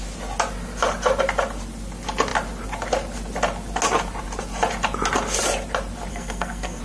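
Small plastic clicks and knocks, irregularly spaced, as a three-pin mains plug and its cables are handled and pushed into a wall switchboard socket.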